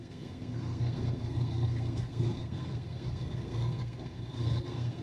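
A steady low hum of background noise, wavering slightly in strength, with no distinct events.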